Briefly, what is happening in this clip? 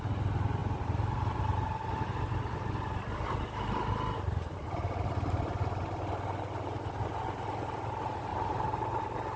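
A motor vehicle's engine running steadily while travelling along a road, with a low even throb and a faint steady whine above it.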